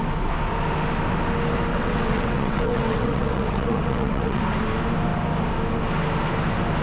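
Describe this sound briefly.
Heavy diesel machinery running steadily: the CAT 740B articulated haul truck idling while a CAT hydraulic excavator works right alongside, loading dirt into its bed.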